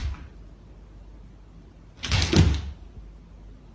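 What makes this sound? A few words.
dog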